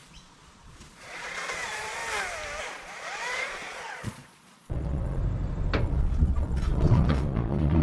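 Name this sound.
caravan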